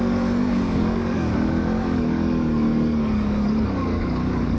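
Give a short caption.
Can-Am ATV's Rotax V-twin engine running under way, its pitch rising and falling as the throttle is opened and eased off.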